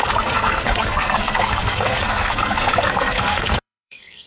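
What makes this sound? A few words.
water pouring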